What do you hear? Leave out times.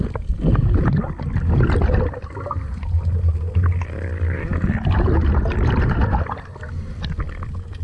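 Muffled underwater water noise heard through a submerged camera.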